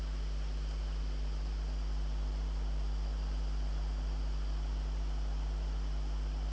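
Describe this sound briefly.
Steady low electrical hum with a constant hiss in the recording, unchanging throughout.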